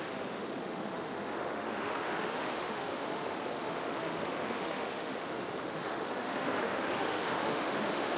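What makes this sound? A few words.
ocean waves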